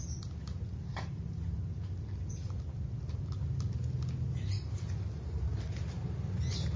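Two street kittens eating dry kibble from a bowl: small crunching clicks and a few short high squeaks over a steady low hum. Rustling from about six and a half seconds in.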